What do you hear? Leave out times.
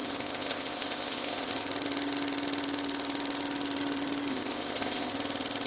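Embroidery machine running at speed, stitching gold cord onto fabric: a loud, steady mechanical clatter with a constant hum.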